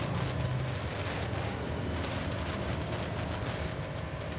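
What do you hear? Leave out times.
Pressure washer spraying a jet of water onto a motorcycle.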